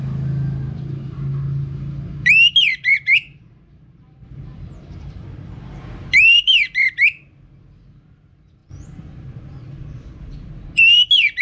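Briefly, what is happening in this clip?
Orange-headed thrush singing.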